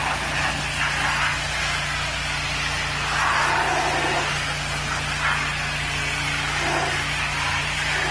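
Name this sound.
motor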